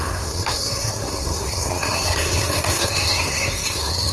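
Steady high-pitched chorus of crickets and other insects, with a handful of faint sharp clicks scattered through it.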